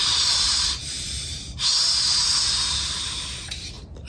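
A person blowing hard through a bendy drinking straw to inflate a balloon: two long hissing breaths, with a short pause for an inhale about a second in.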